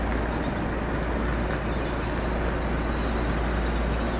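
Class 805 bi-mode passenger train running slowly past, a steady low rumble.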